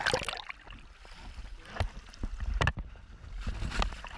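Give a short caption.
Sea waves sloshing and splashing around a camera held at the water surface.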